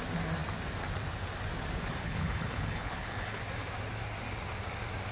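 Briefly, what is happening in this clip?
Heavy rain pouring steadily onto a flooded street, an even hiss.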